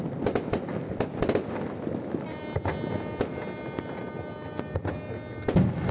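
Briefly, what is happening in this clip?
Fireworks display.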